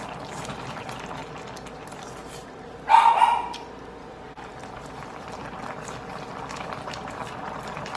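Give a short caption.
A pot of pork-hock sour soup simmering with a soft, steady bubbling. A dog barks loudly over it.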